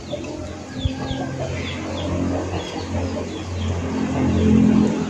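Domestic chickens clucking, with many short falling chirps repeating over a steady low sound that grows louder about four and a half seconds in.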